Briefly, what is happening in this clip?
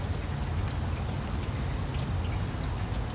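Steady rain falling on leaves: an even hiss with many separate drop ticks scattered through it.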